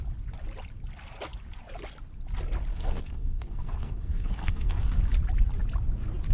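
Low rumble of wind on the microphone, with scattered small splashes and rustles of hands working in shallow muddy water among twigs.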